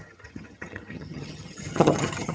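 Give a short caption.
Mongoose Dolomite fat-tire bike rolling past close by over a dirt yard.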